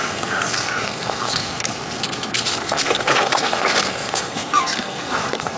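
Two beagle puppies play-fighting, giving a few short high-pitched calls and one falling call near the end, while their scuffling in dry leaves and grass makes a run of sharp crackles and taps about two and a half to three and a half seconds in.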